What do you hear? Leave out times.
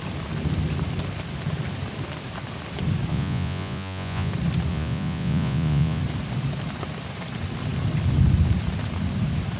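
Heavy rain pouring steadily on a river and its bank.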